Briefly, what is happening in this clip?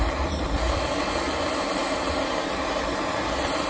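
Steady hiss of a handheld gas torch flame playing on a small crucible, melting silver scrap.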